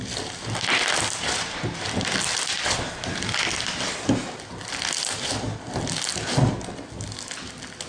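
Clear glue slime packed with fake snow (small plastic flakes) crunching and crackling as hands stretch, squeeze and knead it, in a string of crisp bursts that thin out over the last couple of seconds.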